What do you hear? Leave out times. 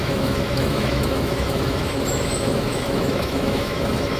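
Gear hobbing machine running steadily while its hob cuts the teeth of steel motorcycle sprocket blanks under flowing coolant: a continuous mechanical drone with a constant hum and a few sharp clicks.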